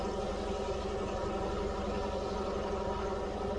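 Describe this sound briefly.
Large John Deere tractor's diesel engine running steadily as it pulls a fertilizer spreader cart across the field, growing louder as it comes nearer.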